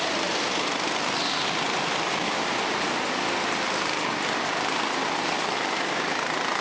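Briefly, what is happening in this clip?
Several go-kart engines running together as karts race round an indoor track, a continuous engine noise that fills the hall.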